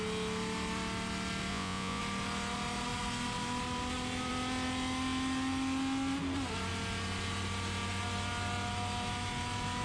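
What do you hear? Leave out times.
Turbocharged Chevrolet Opala race car engine pulling hard through the gears.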